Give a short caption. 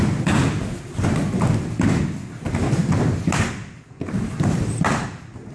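Taekwondo sparring: a quick, irregular run of thuds and slaps as kicks and punches land on padded chest protectors and feet stamp on the foam mat.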